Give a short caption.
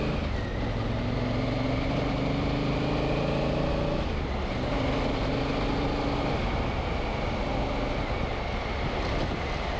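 Honda Africa Twin's parallel-twin engine running under way, its note rising in steps as it pulls through the gears early on, over steady wind rush.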